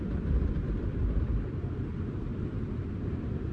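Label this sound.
car wash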